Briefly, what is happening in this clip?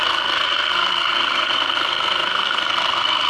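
Vintage toy steam engine with a brass boiler running steadily under steam, its spinning flywheel and piston making a steady, high whir.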